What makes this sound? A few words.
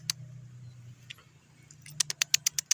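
clicking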